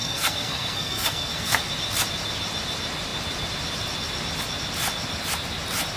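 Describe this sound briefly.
Insects trilling steadily at a high pitch.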